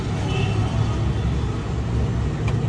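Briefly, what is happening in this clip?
Steady low rumble of background noise.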